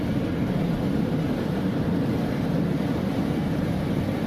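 Steady road noise of a moving car heard from inside the cabin, an even low rumble of tyres and engine.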